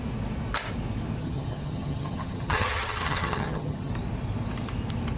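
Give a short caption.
Ryobi hedge trimmer's reciprocating blades buzzing in three runs.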